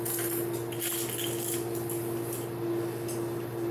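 Hard-bodied fishing lures clinking and clicking against each other and the plastic as one is picked out of an open tackle tray, in a few short bursts within the first second and a half, then fainter clicks, over a steady low hum.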